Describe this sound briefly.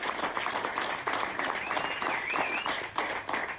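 Audience applauding, many hands clapping.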